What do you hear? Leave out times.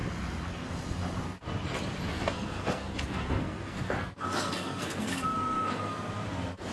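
Diesel engine of a hydraulic excavator running steadily while it tears into a building, with crunching and scraping of debris.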